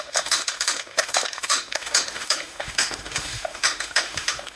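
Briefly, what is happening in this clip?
A dog lapping goat's milk from a stainless steel bowl.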